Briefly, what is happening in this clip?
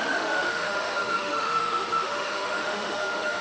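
Electric meat grinder running as it minces beef through a coarse plate.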